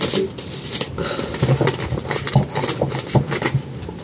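A large deck of oracle cards being shuffled hand over hand, the cards clicking and slapping against each other in quick, irregular snaps.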